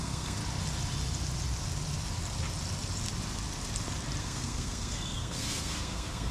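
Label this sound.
griddle sizzle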